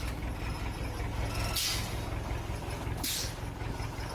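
Small diesel flatbed truck's engine running slowly as it pulls in, with three short, sharp hisses.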